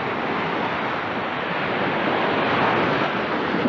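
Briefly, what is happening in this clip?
Small ocean waves breaking and washing up on a sandy shore, a steady surf wash that swells and eases.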